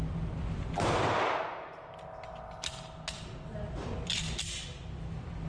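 A single 9mm shot from a Glock 19 pistol about half a second in, loud and echoing in an indoor range for about half a second. A few sharp clicks follow over the next couple of seconds as the pistol is handled.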